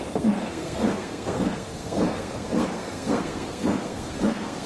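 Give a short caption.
Steam locomotive working steadily.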